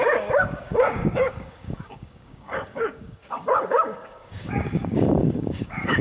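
Dogs barking and yipping in several separate bursts.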